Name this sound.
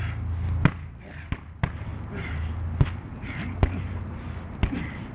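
punching bag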